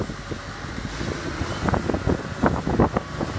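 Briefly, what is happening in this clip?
Caterpillar 320C excavator's Cat 3066 diesel engine running.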